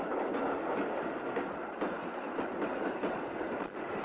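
A train running along the track: a steady rolling rumble with irregular clicks from the wheels on the rails.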